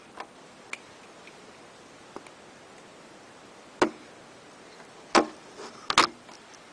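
Scattered light clicks, then three sharp knocks in the second half, the last two close together.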